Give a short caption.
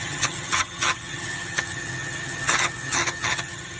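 BMW car engine idling steadily, with a high steady whine and irregular sharp clicks over the running. It is an engine noise whose source the owner cannot locate.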